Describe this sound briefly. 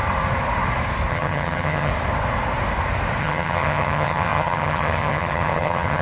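Steady noise of interstate highway traffic, with a low rumble of wind on the microphone.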